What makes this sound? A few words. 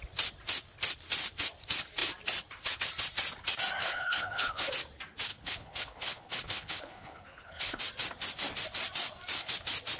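spray gun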